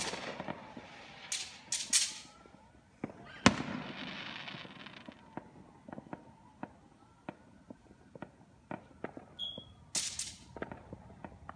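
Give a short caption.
Fireworks going off across the neighbourhood: a string of bangs and crackles with several short hissing bursts.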